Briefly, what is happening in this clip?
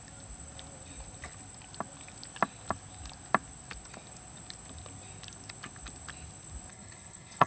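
Wet squelching and sticky clicks of bare hands rubbing a thick marinade paste into raw quails, in irregular small squishes with a few sharper slaps. A steady high-pitched whine sounds throughout.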